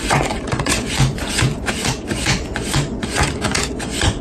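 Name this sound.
playing cards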